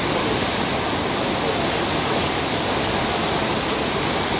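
Steady rushing of canal water around a wading elephant, even in loudness, with no single splash or call standing out.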